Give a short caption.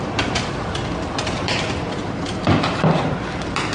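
Cookware knocking and clinking on a glass-top stove as a pan of butter sauce is poured out and shifted. A scattering of light knocks.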